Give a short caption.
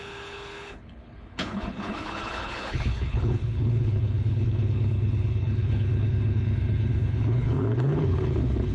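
Turbocharged Fox Body Ford Mustang V8 started through a full 3-inch dual exhaust with Borla XS straight-through mufflers. A loud electric fuel pump whines briefly as it primes, the starter cranks.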